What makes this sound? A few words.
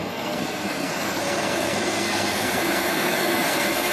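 fountain firework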